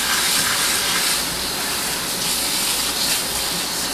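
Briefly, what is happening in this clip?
Water trickling in a live-fish tank with a steady low hum.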